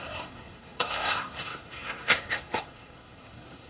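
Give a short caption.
Metal spatula scraping across the bottom of a stainless steel skillet, sliding under cooked burger patties.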